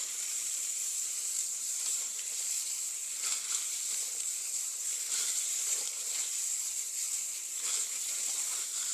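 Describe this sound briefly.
Heavy rain pouring down.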